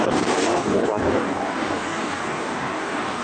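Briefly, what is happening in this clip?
Wind buffeting the microphone on board a ship at sea, over sea noise and a low steady hum.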